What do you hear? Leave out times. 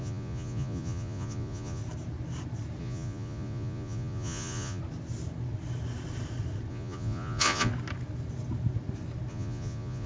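Felt-tip markers drawing on paper: faint scratching strokes, with a few sharp clicks, two of them close together late on, over a faint low hum.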